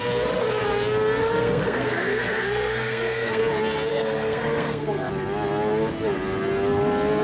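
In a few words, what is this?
race car engine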